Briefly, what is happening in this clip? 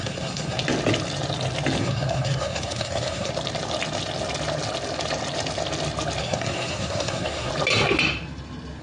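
Chicken and potato stew simmering in a steel pot.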